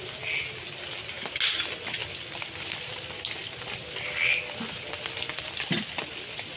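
Steady high-pitched drone of night insects in tropical forest. A single sharp snap or knock cuts through it about one and a half seconds in.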